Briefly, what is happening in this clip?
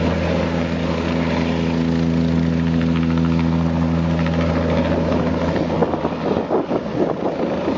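Air ambulance helicopter's turbine engine and rotor running steadily on the ground.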